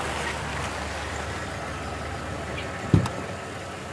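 A car engine running low and steady, then a single sharp thump about three seconds in, after which the low rumble fades.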